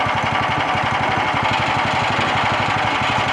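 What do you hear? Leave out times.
Small gasoline engine of a homemade bandsaw mill running steadily as the mill saws through a log.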